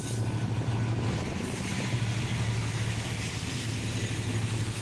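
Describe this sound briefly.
A diesel-electric locomotive hauling a passenger express passes close by.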